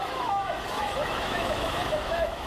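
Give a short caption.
Motorbike engines running as they pass close by on a wet street, with the voices of a roadside crowd over them.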